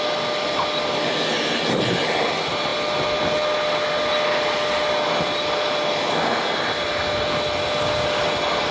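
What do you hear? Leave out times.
Shop-vac running steadily, sucking sand from between stored dahlia tubers, with a steady motor whine.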